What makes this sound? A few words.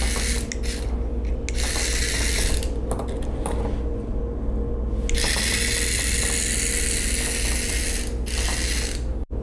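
RC toy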